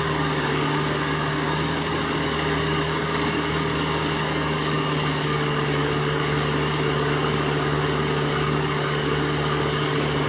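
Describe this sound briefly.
Diesel engines of a JCB 3DX backhoe loader and a Mahindra tractor running while earth is loaded and hauled.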